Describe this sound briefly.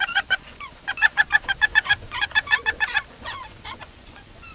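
Meerkat pups calling with short, high peeps and chirps.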